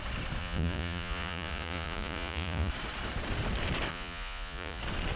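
Allis-Chalmers 7060 tractor's 670T six-cylinder turbo diesel running as the tractor drives past, with uneven surges in the sound.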